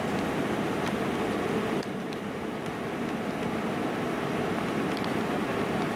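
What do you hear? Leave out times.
Steady roar of jet airliner cabin noise on approach, engines and airflow heard from a window seat over the wing.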